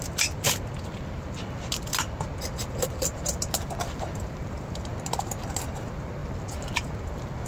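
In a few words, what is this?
crinkling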